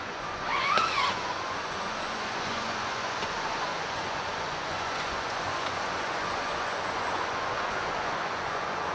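Steady rushing outdoor background noise, with one short chirp about half a second in that rises and then falls.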